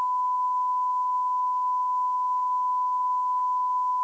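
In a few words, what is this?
test tone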